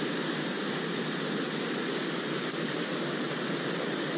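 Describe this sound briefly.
Mountain stream water rushing steadily over rocks and small cascades.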